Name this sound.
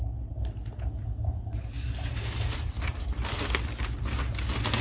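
newspaper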